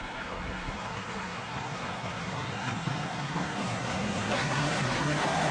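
Steam locomotive hauling a passenger train as it approaches and passes close by, its noise growing steadily louder to a peak over the last second or two.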